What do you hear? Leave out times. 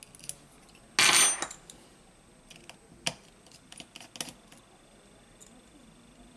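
Small metal repair tools clicking and tapping against the parts of an opened iPhone XS Max, in scattered light clicks.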